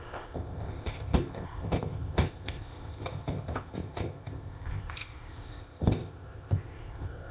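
Scattered light clicks and taps of a screwdriver and fingers working a wire terminal screw inside a plastic instant water-heater tap, the loudest knock about five and a half seconds in.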